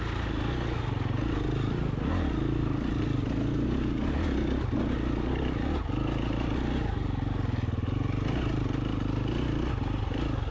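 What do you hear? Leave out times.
KTM 350 enduro motorcycle's single-cylinder four-stroke engine running continuously while ridden off-road, its note shifting with the throttle. Occasional knocks and rattles come from the bike over rough ground.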